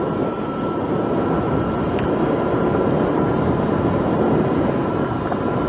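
Sur-Ron electric dirt bike riding along a gravel track: a steady rush of tyre and gravel noise, with a thin, steady high whine from the electric drive and a couple of faint clicks.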